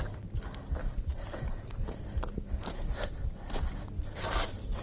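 Shoes scuffing and stepping on gritty sandstone slickrock in an uneven run of short scrapes while scrambling uphill, over a steady low rumble on the microphone.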